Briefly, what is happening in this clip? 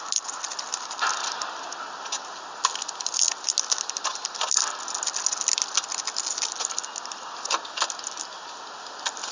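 Hawfinch cracking seeds in its heavy bill at a feeder: irregular sharp clicks and crackles, often several in quick succession.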